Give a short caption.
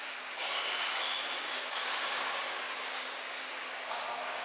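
Badminton rackets striking a shuttlecock in a doubles rally.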